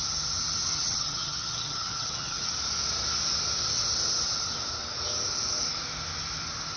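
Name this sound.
cicada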